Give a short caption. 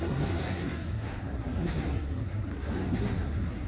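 Doublestack container train's well cars rolling past: a steady rumble of steel wheels on rail, with a regular clicking as the wheels cross rail joints.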